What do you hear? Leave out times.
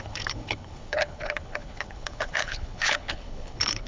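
Many sharp, irregular metallic clicks and rattles of .45-70 cartridges being picked out of a wooden ammo box and pushed into the loading gate of a Marlin 1895 lever-action rifle.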